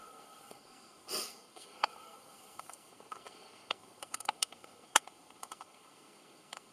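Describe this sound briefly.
Scattered light clicks and crinkles from an aluminium pie-plate leech trap being handled.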